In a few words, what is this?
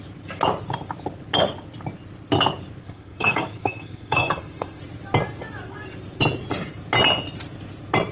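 bricks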